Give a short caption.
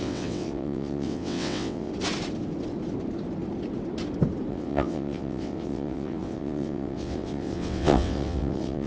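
A steady hum in the room with a few light knocks and clicks as things are handled during tidying.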